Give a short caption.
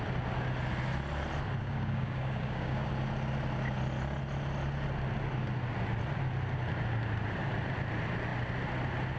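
Racing kart engine running hard, its pitch shifting up and down with the throttle and gear changes.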